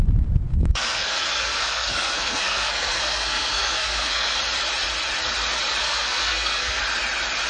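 Wind buffeting the microphone, cut off suddenly about a second in; then a pot of meat at a boil, a steady hiss of bubbling water and steam.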